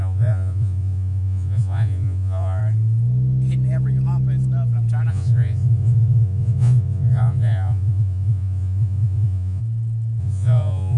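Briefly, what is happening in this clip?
A loud, steady low hum that jumps abruptly to a new pitch a few times.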